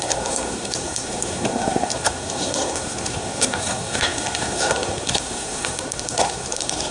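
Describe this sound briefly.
Epoxy resin coaster being worked out of a flexible hexagonal mold: scattered sharp crackles and clicks as the mold is flexed and peeled away from the cured resin.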